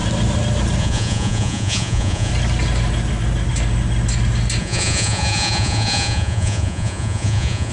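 A car engine running with a steady low hum as the car pulls away. Two short high tones sound a little past halfway through.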